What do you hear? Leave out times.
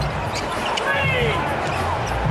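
Basketball dribbled on a hardwood court.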